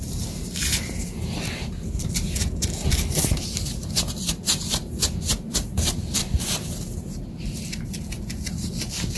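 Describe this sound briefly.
Scratchy rustling and quick clicks of goose feathers being flicked over carpet as a cat pounces and claws at them, coming in clusters.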